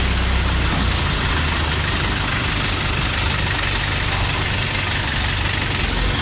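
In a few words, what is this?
engine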